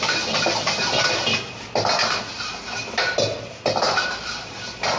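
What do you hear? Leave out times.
A metal ladle and spatula clanking and scraping against a wok as noodles are tossed and stir-fried, in quick irregular strikes. Underneath is a steady hiss from the hot wok.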